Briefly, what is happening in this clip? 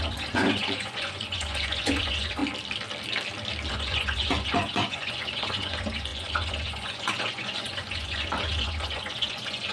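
Batter-coated chicken pieces deep-frying in hot oil in a kadai.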